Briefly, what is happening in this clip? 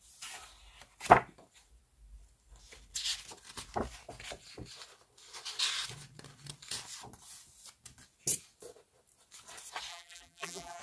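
Glossy pages of a large photobook being turned by hand: irregular paper rustling and sliding with short pauses, and a few sharper clicks of paper or fingers against the book.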